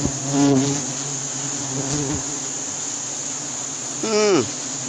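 A swarm of giant honey bees at a sialang-tree nest buzzing steadily around the honey hunter's veil. Two short calls cut through it, one about a second in and one near the end that drops sharply in pitch.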